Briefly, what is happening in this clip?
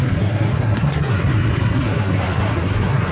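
Steady low rumble with a faint hiss of outdoor background noise, with no distinct calls or knocks.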